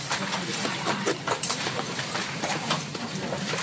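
A run of light, irregular clicks and taps, several a second, over faint background noise.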